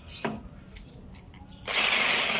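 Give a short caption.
Corded electric drill driving a self-drilling screw through an A-hinge's track into an aluminium window frame.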